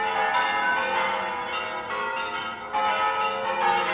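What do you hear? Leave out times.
The bells of the Mosque-Cathedral of Córdoba's bell tower pealing together for a feast day: many overlapping strikes that ring on into one another.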